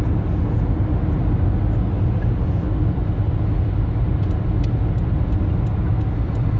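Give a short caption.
Steady road and engine rumble of a moving car heard from inside the cabin, even in level throughout.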